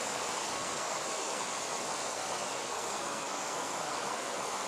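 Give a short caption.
Rocky mountain river rushing over stones.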